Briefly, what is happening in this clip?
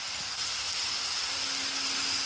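KATO N-scale 381 series Yuttari Yakumo model train running close by on its track, a steady faint hiss with a high whine from its motor and wheels.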